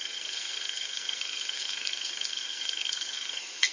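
A steady, high-pitched rapid trill that stops suddenly about three and a half seconds in, followed by a couple of light clicks near the end.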